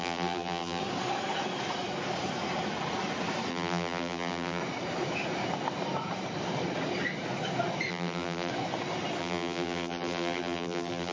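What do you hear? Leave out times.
A train running past on the main line: a steady rumble of wheels on the rails, with scattered clicks and a faint wheel squeal.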